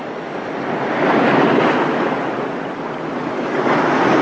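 Surf washing onto a sandy beach, the noise swelling about a second in and again near the end.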